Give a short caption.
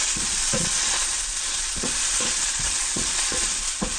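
Coconut pieces, coriander stems and ginger sizzling in a frying pan, with a steady hiss.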